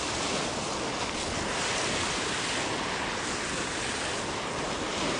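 Ocean swell surging and foaming against a rock ledge in a steady, continuous wash, with wind rumbling on the microphone.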